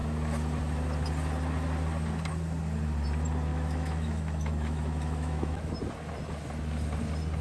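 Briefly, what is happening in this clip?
Heavy diesel earthmoving machinery running steadily, with a repeated squeal that rises and falls in pitch.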